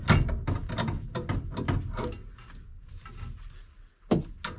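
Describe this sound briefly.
Hands working inside a York gas furnace's burner compartment, taking parts apart: scattered clicks, knocks and light metal clatter.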